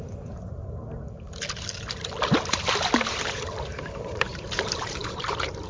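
A hooked bluefish thrashing and splashing at the surface beside the kayak: a burst of splashes starts about one and a half seconds in, is loudest soon after, and dies down near the end, over a steady low rumble.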